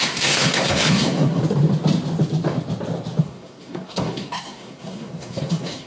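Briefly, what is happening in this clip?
Vizsla puppies and an adult dog scuffling in play, paws and claws pattering and scrabbling on a hardwood floor and rug.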